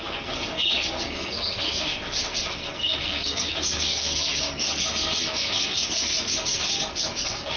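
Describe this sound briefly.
Birds chirping and peeping in a continuous high-pitched chatter, with frequent louder individual chirps, over a faint steady hum.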